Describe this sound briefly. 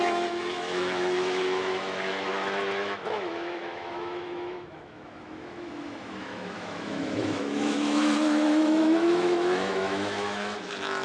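Holden VE Commodore V8 Supercar's naturally aspirated 5.0-litre V8 revving hard as it races past, loud, its pitch dropping as it goes by.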